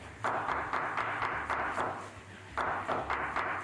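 Knife slicing an onion into julienne strips on a wooden cutting board: two runs of quick crunching strokes, about three to four a second, with a short pause between.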